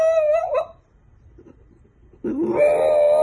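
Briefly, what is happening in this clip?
Wind rushing over the microphone of a moving vehicle.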